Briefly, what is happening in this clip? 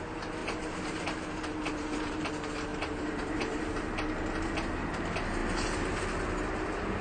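City bus heard from inside the cabin while driving: the engine's drone slowly falls and rises in pitch as it speeds up and slows, over steady road noise, with a few clicks and rattles.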